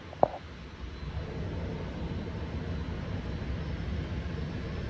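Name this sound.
outdoor ambience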